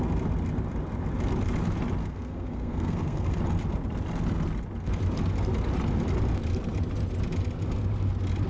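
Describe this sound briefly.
Jeep 4x4 driving over a rough dirt trail, heard from inside the cab: a steady engine drone with rattles and knocks from the body over the bumps.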